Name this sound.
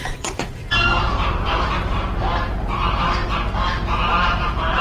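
cleaver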